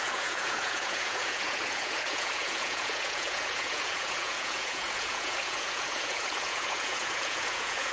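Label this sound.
stream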